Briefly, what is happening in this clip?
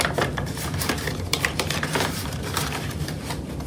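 Paper banknotes and the plastic envelope of a cash-budget binder rustling and crinkling as bills are tucked in and the envelope is closed, with many scattered light ticks.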